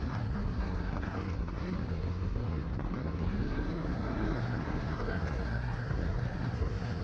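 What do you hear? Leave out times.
Polaris RZR race side-by-side's engine under hard throttle, heard from on board.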